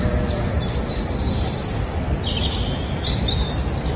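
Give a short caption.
Songbirds singing and chirping, many short calls overlapping throughout, over a faint low steady outdoor background noise.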